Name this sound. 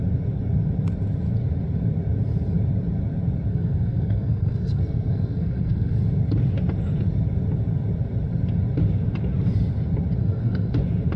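fireworks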